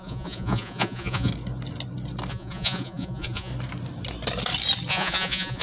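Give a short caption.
A duplex receptacle being pushed into a metal electrical box and mounted.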